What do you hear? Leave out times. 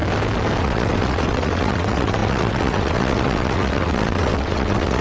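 Steady drone of a Zenith CH701 light aircraft's engine and propeller in level flight, heard from inside the cockpit with wind noise over it.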